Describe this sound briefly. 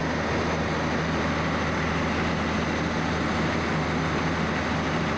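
Freshly overhauled Cummins KTA1150 inline-six turbocharged diesel running steadily and loudly on a load trial, with a strong, even low hum.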